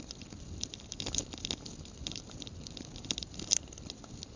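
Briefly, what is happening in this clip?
Bicycle ridden along a paved path, heard from a handlebar-mounted camera.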